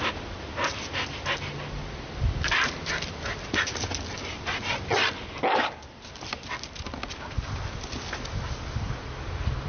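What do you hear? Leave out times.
Husky panting excitedly, with a few short sharp sounds from it.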